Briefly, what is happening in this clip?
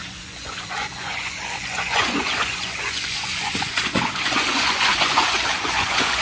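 Water spraying steadily from a garden hose nozzle into a shallow plastic paddling pool, with a dog splashing through the water.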